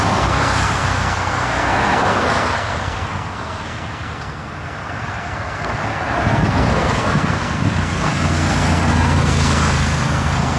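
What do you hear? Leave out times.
Cars passing by on the road one after another, each one's engine and tyre noise swelling and fading.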